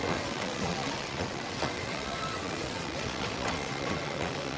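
The JNR Class C57 steam locomotive C57 1 and its train running, a dense steady rumble with a regular beat about twice a second.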